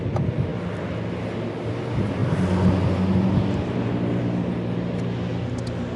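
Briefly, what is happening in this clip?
Hand tools working a tight bolt loose.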